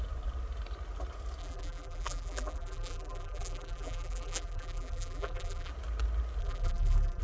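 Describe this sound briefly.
Tabby mother cat purring in a low, steady rumble while nursing newborn kittens, with small clicks and rustling from the kittens suckling and shifting against her fur.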